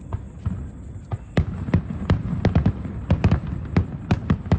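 Aerial firework shells bursting in an irregular barrage of sharp bangs, several a second, growing louder and denser about one and a half seconds in.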